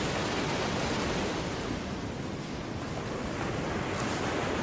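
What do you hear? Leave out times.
Ocean surf.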